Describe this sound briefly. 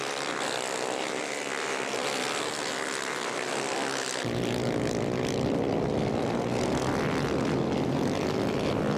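Several 250 cc racing kart engines running hard at high revs, their pitch rising and falling as the karts accelerate, lift for corners and pass.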